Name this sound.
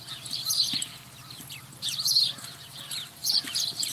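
bird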